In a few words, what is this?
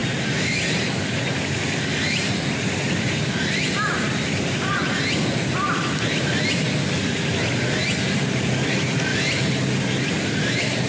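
animal call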